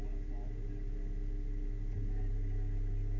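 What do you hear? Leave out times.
Jeep Wrangler JK Rubicon engine running low and steady.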